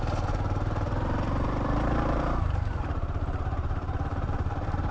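Bajaj Platina 110's single-cylinder engine running under way on the motorcycle, its revs climbing and then dropping sharply about two and a half seconds in.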